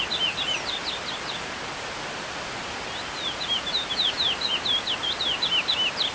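Male chestnut-bellied seed finch (curió) singing: a quick run of high whistled notes that breaks off about one and a half seconds in, then starts again after a pause of nearly two seconds.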